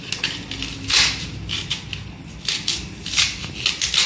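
Knife slitting and scraping along the thick green peel of a raw nendran banana: several short cutting strokes, the loudest about a second in, scoring the skin so that it can be pulled off.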